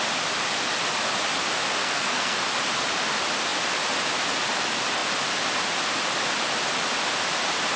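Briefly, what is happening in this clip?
Waterfall pouring onto rocks: a steady, even rush of falling water, more hiss than rumble.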